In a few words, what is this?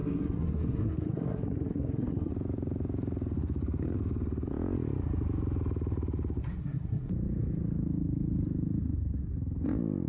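dirt bike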